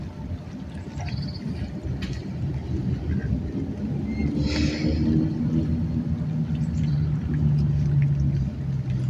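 A low, steady engine hum that grows louder in the second half, with a brief rush of higher noise about four and a half seconds in.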